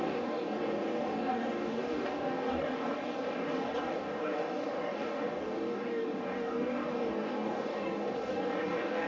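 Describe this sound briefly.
A field of winged sprint cars racing on a dirt oval: several V8 engines running together at high revs in a steady, unbroken drone.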